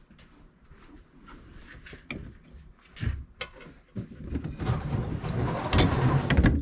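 Small wooden and wicker pieces and wire stands knocking, clattering and scraping together as hands rummage through a cardboard box. It starts as a few faint knocks and becomes loud, busy rattling and rustling from about four and a half seconds in.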